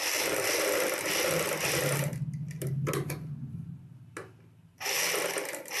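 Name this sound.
sewing machine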